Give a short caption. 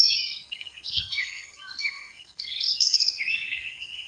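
Songbirds singing in the dawn chorus: a near-continuous run of varied high chirps, whistled phrases and trills from birds singing over one another.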